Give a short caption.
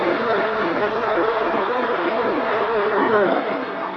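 Airflow rushing over the onboard camera microphone of a Nano Talon FPV plane in flight, with the faint steady whine of its electric motor and propeller. The rush rises and falls as the plane banks and dives.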